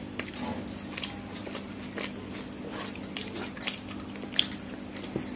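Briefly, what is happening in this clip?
Close-up eating sounds: a person chewing rice and dal, with fingers squishing and mixing rice on a banana leaf, giving many small wet clicks and smacks.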